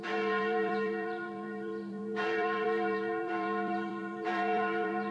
I recorded this sound at 12 o'clock on the dot in front of a church in a smaller part of town.